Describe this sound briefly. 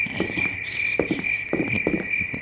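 Crickets chirring steadily.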